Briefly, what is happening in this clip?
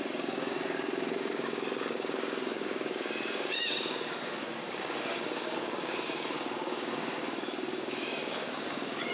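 Outdoor ambience.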